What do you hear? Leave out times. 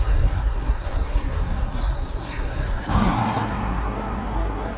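Outdoor ambience: low rumbling wind noise on the microphone, with a few faint bird chirps.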